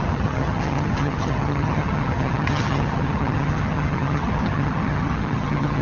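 A steady low rumble of background noise, with a few faint crinkles from a wet plastic bag being unwrapped by gloved hands.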